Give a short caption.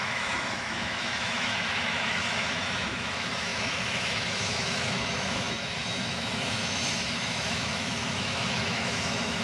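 Boeing 737-300's CFM56-3 turbofan engines running at taxi power as the airliner taxis and turns: a steady rush with a thin high whine on top.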